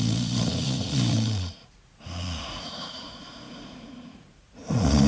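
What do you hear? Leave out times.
A person snoring.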